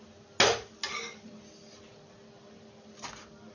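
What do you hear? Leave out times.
Metal spatula and iron pans clanking and scraping on a gas stove as parathas are turned and moved.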